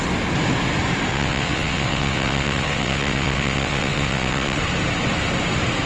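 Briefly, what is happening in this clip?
A steady low mechanical hum under an even hiss, unchanging throughout.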